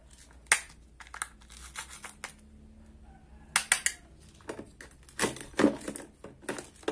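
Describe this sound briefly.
Toy play food of wood and plastic being handled and cut with a wooden toy knife: a steady run of sharp clicks and taps, with short rasps as velcro-joined fruit halves are pulled apart.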